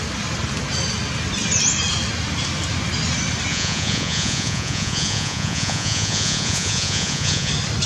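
Outdoor forest ambience: short high chirps and squeaks over a steady low rumble.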